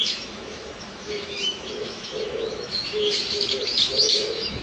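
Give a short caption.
Small birds chirping and twittering in short high calls.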